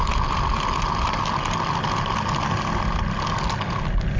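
Zebco 33 spincast reel being cranked by hand: a steady whir of the reel's gearing with fine rapid clicking, stopping about four seconds in.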